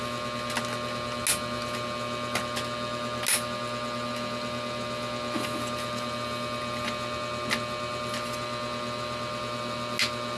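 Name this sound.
laptop cover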